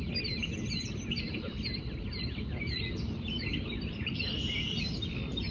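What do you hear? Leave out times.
Small birds chirping and twittering, many quick overlapping calls, faint over a steady low outdoor background noise.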